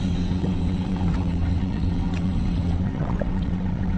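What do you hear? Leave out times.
A boat's motor idling, a steady low hum that holds one pitch throughout.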